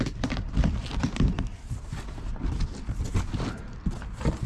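Cardboard shipping box being opened by hand: the flaps are pulled back, with the cardboard crackling, scraping and knocking in a quick run of taps and rubs, busiest in the first second or two.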